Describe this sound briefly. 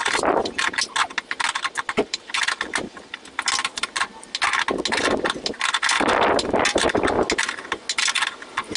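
Rapid, uneven scratching and scraping on metal as dirt and grime are cleaned by hand off the earth-strap mounting point on a van's steel chassis.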